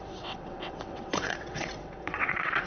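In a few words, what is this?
plastic capsule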